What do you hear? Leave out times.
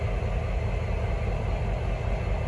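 V/Line N class diesel locomotive's EMD V12 two-stroke engine throttling up to pull away.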